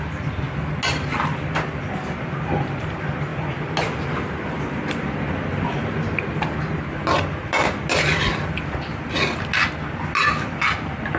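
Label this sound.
ladle and pan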